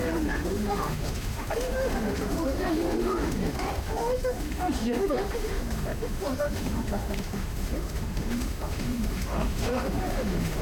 water fall, Ginkakuji gardens, Kyoto - golden coins, red fishes, piled happiness
gardens sonority, kids